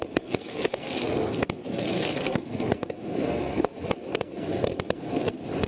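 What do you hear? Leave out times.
Aerial fireworks display.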